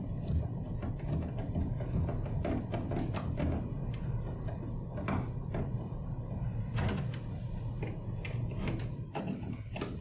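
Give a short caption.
Scattered small clicks and knocks of a screwdriver working the screw terminals of an MPPT solar charge controller and cable ends being pushed into them, over a steady low hum.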